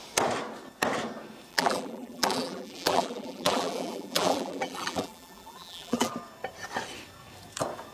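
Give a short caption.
Meat cleaver chopping through lamb ribs onto a thick round wooden chopping block.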